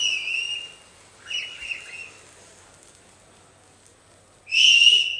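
Shrill human whistles, the kind fans give at a stage event: a long whistle at the start, a short wavering one about one and a half seconds in, and another near the end.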